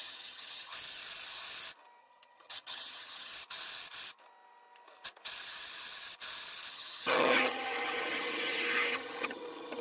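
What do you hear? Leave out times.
Benchtop drill press running, its bit cutting through a steel plate.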